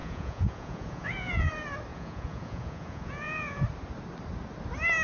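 A cat meowing three times, short calls that bend in pitch, with a few soft low thuds in between.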